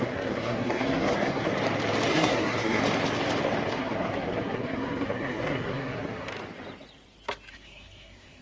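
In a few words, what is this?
horse-drawn wagon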